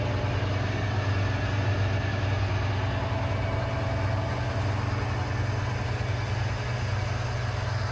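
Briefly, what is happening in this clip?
Milk tanker's milk transfer pump running steadily, loading milk from the farm's bulk tank into the truck, with a loud, even hum.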